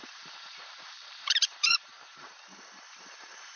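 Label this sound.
squeak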